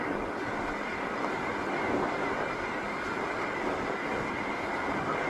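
Fat bike's wide tyres rolling over a packed-snow trail, a steady crunching rolling noise without a break.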